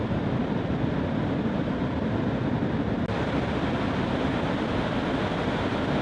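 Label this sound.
ocean surf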